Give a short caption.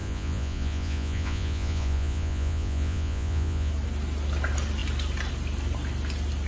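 A steady low hum.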